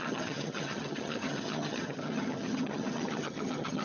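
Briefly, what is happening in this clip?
Heritage railway train running, heard from inside a carriage: a steady rumble and rhythmic clatter of the wheels on the rails.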